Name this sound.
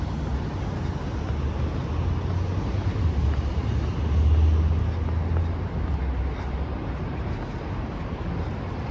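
traffic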